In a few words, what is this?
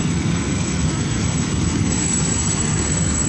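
background noise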